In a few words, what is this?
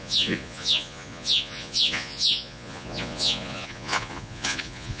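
pouring liquid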